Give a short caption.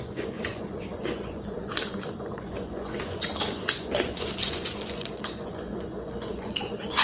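Close-up eating sounds of a raw cucumber slice being bitten and chewed: a run of short, crisp, wet crunches.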